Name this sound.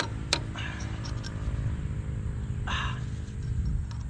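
ratchet wrench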